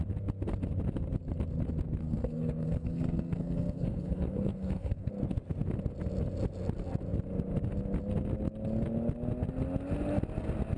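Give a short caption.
Car engine under way on a track lap, heard through a dashboard camera inside the cabin, over heavy road and wind rumble. Its pitch sags.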